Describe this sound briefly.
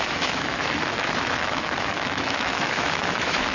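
Heavy rain falling steadily.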